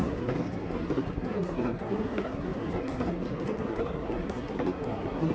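A train running on the rails: a steady, loud rumble with occasional clicks from the wheels and track.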